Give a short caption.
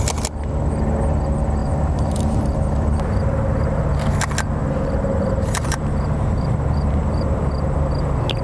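Steady low rumble of road traffic.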